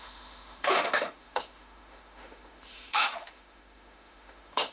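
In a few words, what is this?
television static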